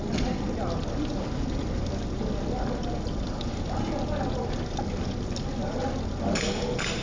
S. Polo, Venezia, Italien - campo s. polo
campo s. polo, s. polo, venezia